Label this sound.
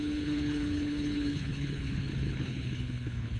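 motorcycle engine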